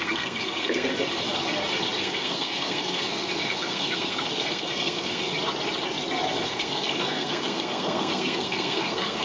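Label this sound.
frying oil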